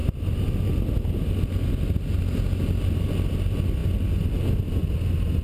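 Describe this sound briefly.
BMW R1200GS flat-twin engine running at a steady road speed, mixed with heavy wind rumble on the bike-mounted microphone.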